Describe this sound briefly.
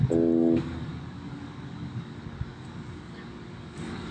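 A lull on an outdoor stage between songs.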